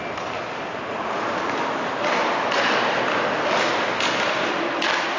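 Ice hockey play in a rink: a handful of sharp knocks and thuds of sticks, puck and boards over a steady crowd hum, echoing in the arena.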